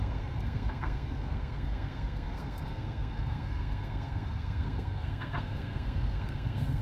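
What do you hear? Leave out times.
Electric multiple-unit train pulling out of the platform: a steady low rumble with an occasional faint click from the wheels on the rails.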